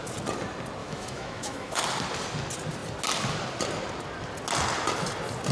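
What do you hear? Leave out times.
Badminton rackets striking a shuttlecock during a doubles rally: a string of sharp cracks.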